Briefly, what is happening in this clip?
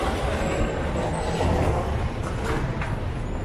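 Road traffic on a busy city street: vehicles passing close by.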